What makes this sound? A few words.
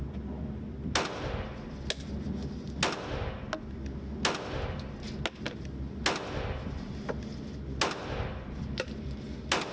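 pistol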